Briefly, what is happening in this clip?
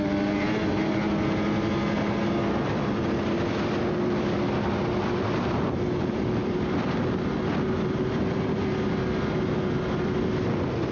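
Snowmobile engine running hard along a trail.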